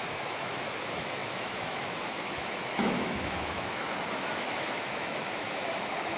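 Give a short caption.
Steady rush of water from a waterfall, an even hiss without change.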